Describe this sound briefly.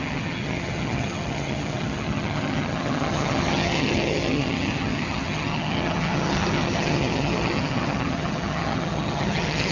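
Heavy diesel trucks driving past one after another.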